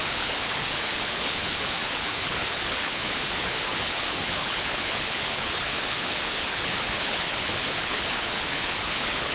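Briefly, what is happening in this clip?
Loud, steady static hiss like white noise, unchanging throughout, with no engine rhythm or other sound showing through.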